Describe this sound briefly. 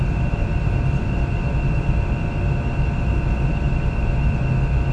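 Energy Kinetics EK1 oil boiler with Carlin EZ1 burner running: a steady drone with a low rumble and a few faint steady tones, reading about 49 to 52 dB on a sound meter.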